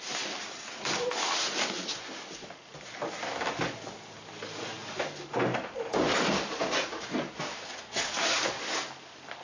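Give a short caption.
Black foam carrying case of a Yuneec Typhoon H drone being pulled up out of its cardboard shipping box: foam and cardboard scraping and rubbing against each other in irregular rustles, with a few sharper knocks.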